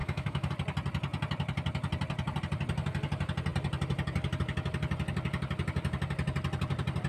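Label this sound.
boat engine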